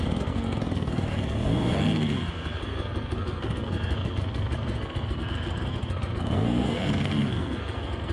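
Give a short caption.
Dirt bike engines chugging at low revs on a steep rocky climb. The revs rise and fall in short throttle bursts a few times.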